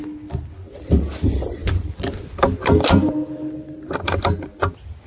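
Tail of a .22LR rifle shot fading out, then a string of sharp metallic clicks and clacks as the bolt of the CZ 452 bolt-action rifle is worked to reload, the loudest clacks about three seconds in.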